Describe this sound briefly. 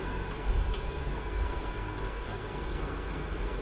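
Kimchi fried rice frying in a nonstick pan on an induction cooktop.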